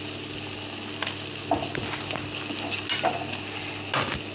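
A wire-mesh spider skimmer clinks and scrapes against a metal kadai as spice masala frying in oil is stirred, over a faint steady sizzle. There are about eight sharp clinks, the loudest near the end.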